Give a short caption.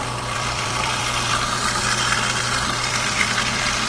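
Small electric food processor running steadily, its motor humming as it blends basil pesto while olive oil is drizzled in through the feed tube.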